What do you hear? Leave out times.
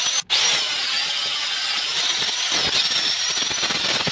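Electric angle grinder running at full speed with a steady high-pitched whine as it works the wooden bench frame, the pitch dipping slightly under load.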